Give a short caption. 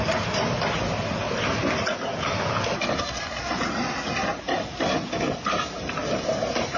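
Floodwater rushing across a washed-out road, with irregular sharp knocks and clicks over the steady rush.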